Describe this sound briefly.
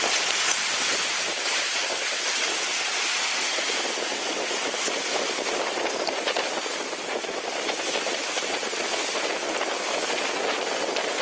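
Wind buffeting the microphone over the rush of water along the hulls of a Tricat 25 trimaran sailing fast through a rough sea. A steady noisy rush that swells slightly now and then.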